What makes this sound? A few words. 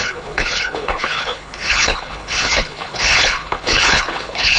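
stone scraping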